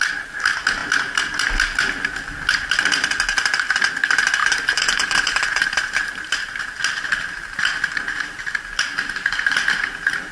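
Paintball markers firing: many sharp pops, scattered at first, then coming thick and fast from about two and a half to five and a half seconds in, then thinning out again.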